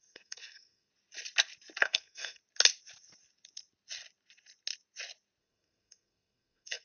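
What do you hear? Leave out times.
Butter slime being pressed and squeezed by hand, giving irregular sharp crackles and clicks.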